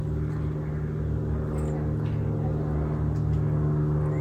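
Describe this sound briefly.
A low, steady mechanical hum from a running motor, with a few faint clicks.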